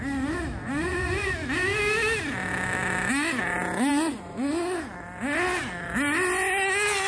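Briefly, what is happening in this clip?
Thunder Tiger EB4 S3 nitro buggy's .28 Pro two-stroke glow engine running on 16% nitro, revving up and down in quick throttle blips as the car is driven.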